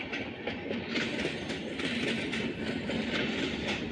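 Intercity passenger train coaches rolling past at close range: a steady rumble of wheels on rail, with repeated clicks and clatters as the bogies pass over the rail joints.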